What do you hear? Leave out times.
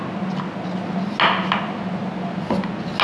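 Chef's knife slicing a root into rounds on a wooden cutting board.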